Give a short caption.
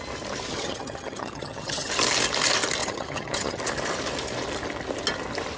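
Red chile salsa bubbling at a boil in a stainless steel pot while fried tortilla chips are stirred into it with a metal spoon.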